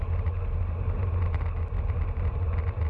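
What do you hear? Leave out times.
Wind rushing over an action camera's microphone on a road bike moving at about 25 to 30 mph, a steady heavy low rumble mixed with tyre noise on the road, with scattered short clicks.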